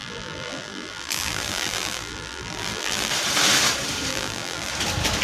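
Leafy banyan branches being cut and pulled: a sharp crack about half a second in, leaves rustling a couple of seconds later, and a louder swish and crash of leaves near the end.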